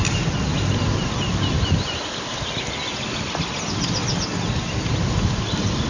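Riverbank ambience: a small bird calling in quick series of short, high chirps over a low rumble, with a few light clicks, likely from fishing tackle being handled.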